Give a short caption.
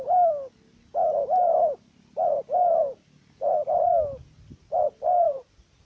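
Spotted doves cooing over and over in short clusters of coos.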